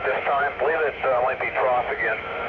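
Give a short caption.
Garbled two-way police radio traffic: voices through a narrow, tinny radio channel with a steady hum tone beneath.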